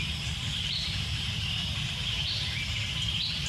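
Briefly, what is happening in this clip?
Forest ambience.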